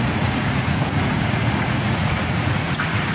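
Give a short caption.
Coal pouring steadily from a shiploader spout into a ship's steel cargo hold, an even, unbroken noise with a steady low hum underneath.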